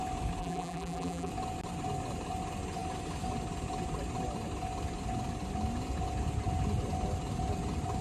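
Japanese level-crossing warning bell ringing in a rapid, evenly repeated single tone, the crossing's alarm while a train approaches. A low rumble sits underneath and grows a little louder late on.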